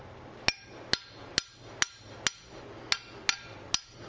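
Hammer blows on a seized Mazda 626 rear brake caliper: about eight sharp metallic strikes, roughly two a second, each with a short ring. They are struck to free a caliper stuck at its rusted guide pin.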